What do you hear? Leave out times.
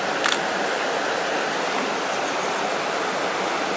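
Steady rushing of river water, with about seven brief sharp clicks scattered through.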